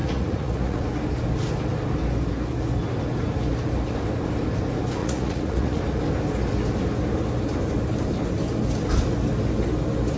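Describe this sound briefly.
Dexter T900 front-loading commercial washer running mid-cycle, a steady low motor hum and drum noise.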